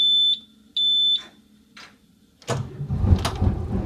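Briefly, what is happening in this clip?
Three short high warning beeps from the bus dash with the engine off.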